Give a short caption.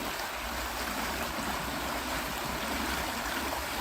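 Shallow river water running and rippling over stones, a steady, even rush.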